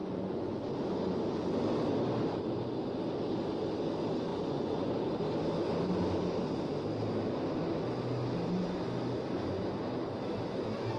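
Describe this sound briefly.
MiG-21 fighter's single turbojet engine running as the jet taxis, a loud steady rushing noise with a thin high whine over it.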